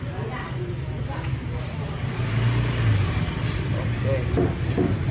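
A steady low engine hum throughout, with faint voices over it and a brief knock about four and a half seconds in.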